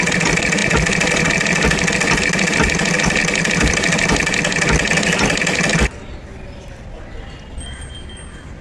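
Old black domestic sewing machine running at speed with a rapid, even clatter of ticks while a bobbin is being wound on it. It stops abruptly about six seconds in.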